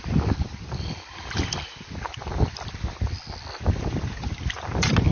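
Wind buffeting the microphone in an uneven low rumble, with wet river stones knocking together as they are turned over by hand; a few sharp clacks come near the end.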